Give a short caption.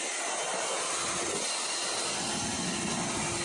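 Battery-powered EGO leaf blower running, a steady rush of air with a faint whine that comes and goes, swelling and easing as it is aimed, used to blow water off a car's paint.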